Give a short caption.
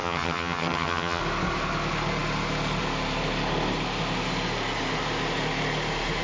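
Handheld electric power tool running steadily as it is worked into the plywood subfloor.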